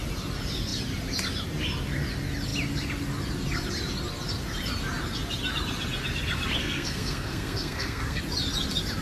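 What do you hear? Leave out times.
Many short, high chirping calls, scattered irregularly over a steady low background noise, with occasional sharp clicks.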